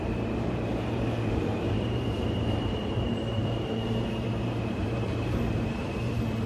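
NYC subway A train at an underground platform, its motors and equipment humming steadily with a few thin steady high tones, as the train starts to pull out near the end.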